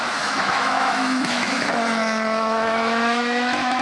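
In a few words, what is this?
rally car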